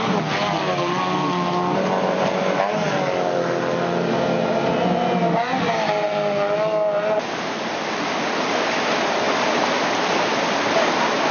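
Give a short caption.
Outboard motor of a racing power dinghy in rapids, its pitch rising and falling as the throttle is worked.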